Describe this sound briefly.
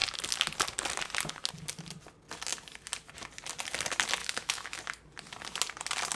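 Plastic comic book bags crinkling as comics and their cardboard backing boards are handled and slid in and out of them, in irregular bursts with short pauses.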